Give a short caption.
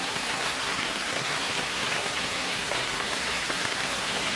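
Steady hiss and crackle of an old film soundtrack.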